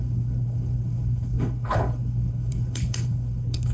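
Handling noise from a Daniel Defense 11.5-inch rifle barrel being picked up and turned in the hands: a brief rub about two seconds in, then two light clicks close together and a few fainter ticks, over a faint steady room hum.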